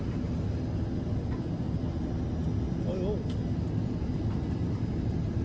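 ZXJ-919-A fiber stuffing machine running, tumbling and blowing fiber filling in its mixing chamber: a steady, loud, low machine noise.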